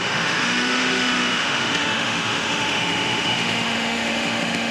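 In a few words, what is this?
snowmobile engine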